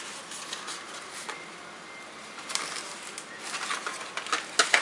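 Hard plastic parts tray holding new exhaust valves being handled: quiet at first, then light clicks and rattles that come more often near the end.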